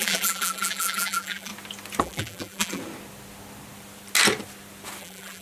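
Squeeze bottle of isopropyl alcohol squirting into an opened capacitor can: a brief hissing squirt with a thin whistling tone lasting about a second. Small handling clicks follow, then a sharp knock about four seconds in.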